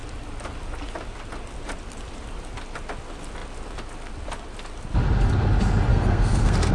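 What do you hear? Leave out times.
Rain falling, with scattered drops ticking over a low rumble.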